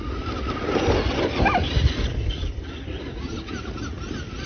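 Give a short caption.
Traxxas Rustler RC truck's electric motor whining, its pitch rising and falling with the throttle as it drives across grass.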